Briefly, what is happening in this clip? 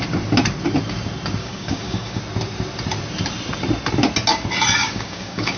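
Steel spatula scraping and tapping against a non-stick frying pan as a paratha is pressed and shifted in hot oil, with light sizzling.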